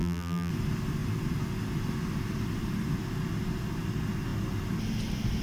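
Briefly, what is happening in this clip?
Airliner cabin noise on the ground: the jet engines' steady low rumble heard through the fuselage from a window seat over the wing.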